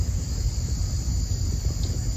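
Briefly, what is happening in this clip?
Chorus of night insects trilling steadily in high, even tones over a low background rumble.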